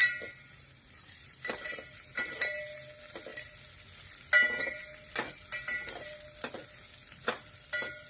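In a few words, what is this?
frying onions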